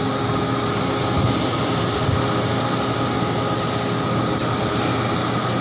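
Steady drone of heavy shipboard machinery, with a few steady tones running through it. Two faint low knocks come about a second and a half and two seconds in.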